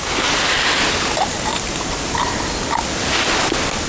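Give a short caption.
Scattered light clicks and knocks with a few soft rustling swells, as of small camping gear being handled.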